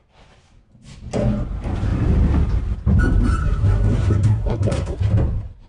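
Loud, irregular rubbing and rumbling as the phone is handled against a quilted jacket. It starts about half a second in and stops near the end.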